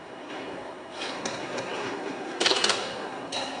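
Plastic drinking straws strung on wire rustling and clicking against each other as the straw ornament is handled and bunched up, in a few short bursts that are loudest in the second half.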